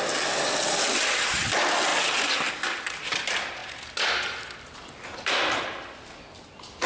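Skateboard wheels rolling on concrete with a low thud, then three sudden board hits in the second half, each ringing out in an echoing concrete space.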